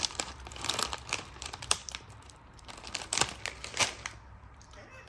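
Crinkling and rustling, with a quick run of sharp crackles and clicks, dying down after about four seconds.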